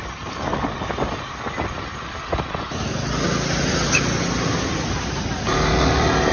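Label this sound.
motorcycle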